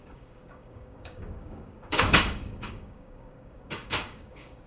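Sliding passenger door of a stopped E127 series electric train working at the station: a loud sudden clunk and rush about two seconds in, then two smaller knocks near four seconds. Under it is the steady hum of the car at standstill.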